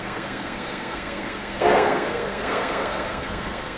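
Steady machinery noise of a steel fabrication workshop, broken about two seconds in by a sudden loud metal clang that rings briefly and fades.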